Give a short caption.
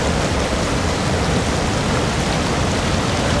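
Shallow river rapids rushing over a flat rock ledge: a steady, unbroken rush of water.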